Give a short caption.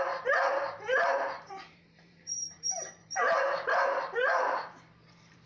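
Beagle barking in quick runs of three or four short, loud barks with pauses between runs, begging for meat left on the stove.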